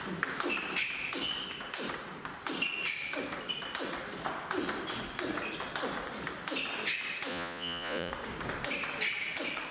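Table tennis multiball drill: ping-pong balls fed in quick succession, each bouncing on the table and struck back with a rubber-faced bat. The result is a fast, steady run of sharp clicks.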